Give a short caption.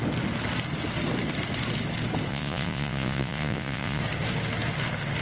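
An engine idling steadily: an even, low hum.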